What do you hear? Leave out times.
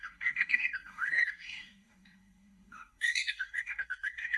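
Cockatiel singing.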